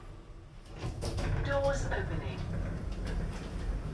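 Lift car doors sliding open with a low rumble and clatter, starting about a second in, on arrival at the ground floor.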